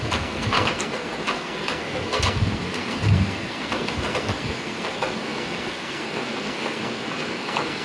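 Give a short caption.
Heavy rain shower falling steadily.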